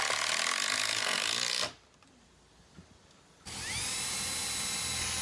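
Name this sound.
drill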